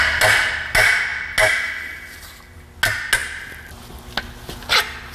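Hammer striking steel on an old strut: four hard, ringing metal blows in quick succession, then a few lighter knocks over the next few seconds as the parts are knocked off the strut.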